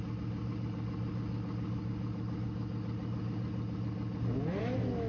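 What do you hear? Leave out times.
Bugatti Veyron's quad-turbo W16 engine idling steadily.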